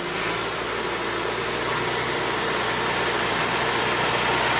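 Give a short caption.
Engine-driven farm machinery running.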